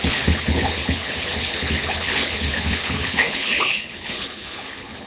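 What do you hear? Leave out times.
Water running into a bathtub, a steady rush with irregular splashes.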